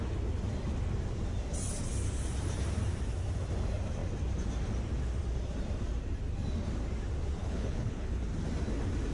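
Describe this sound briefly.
Norfolk Southern autorack freight cars rolling past at speed: a steady, loud rumble of wheels on rail.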